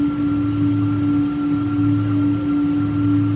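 Cabin sound of a Boeing 777-200 moving on the ground with its jet engines at idle: a steady whine, a low hum that swells and fades about once a second, and an even hiss of cabin air.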